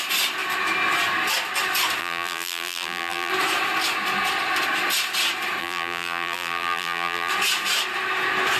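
Electric lime-mortar pan mixer running, its blades churning and scraping through the mix in the pan with a continuous gritty rasping and a low motor hum beneath.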